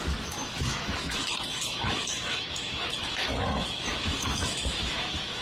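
A Shiba Inu and an Akita play-fighting: mouthing, scuffling and short vocal noises, with scattered knocks. The loudest noise comes about three and a half seconds in.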